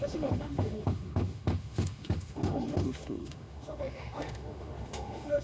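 A quick, even run of about nine sharp knocks, about three a second, for two to three seconds, then stopping; faint voices carry on behind.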